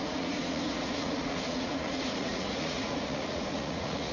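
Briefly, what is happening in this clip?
Boeing F/A-18 Hornet jets' General Electric F404 turbofan engines starting and running on the ramp.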